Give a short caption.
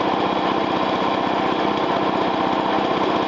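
The small gasoline engine of a Harbor Freight portable bandsaw sawmill running steadily.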